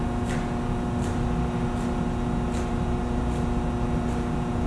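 Steady low room hum with a few fixed tones. Over it is a faint short swish about every three-quarters of a second, in time with a person doing push-ups on foam mats.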